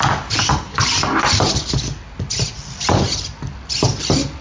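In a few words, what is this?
robot dog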